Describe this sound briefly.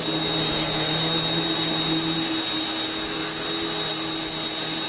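A 5-horsepower shop vac and a gutted Bissell upright's brush-roll motor running together, vacuuming carpet through a hose: a loud steady whine with high whistling tones over a lower hum.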